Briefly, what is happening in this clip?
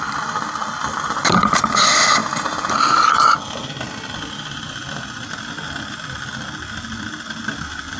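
Homemade capillary hoop alcohol stove burning under a steel pot, its flame jets making a steady hiss.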